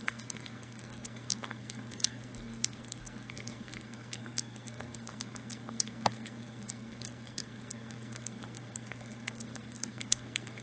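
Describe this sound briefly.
Kitten chewing and licking chunks of wet cat food off a glass plate: a steady, irregular stream of small wet clicks and smacks, over a faint low hum.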